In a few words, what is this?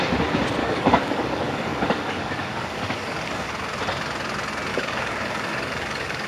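train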